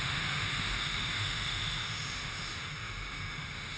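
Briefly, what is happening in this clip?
Chopper motorcycle under way, its engine mixed with heavy wind rush on the microphone.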